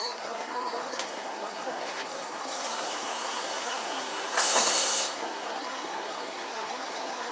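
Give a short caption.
Transit bus interior on the move: steady engine and road noise.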